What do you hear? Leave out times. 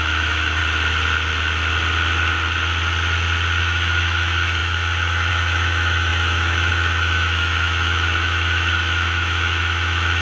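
Paramotor engine and propeller running steadily at constant throttle in flight, a continuous drone with a low hum and a higher buzzing whine.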